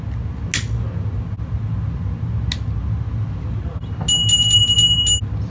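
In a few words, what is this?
hand bell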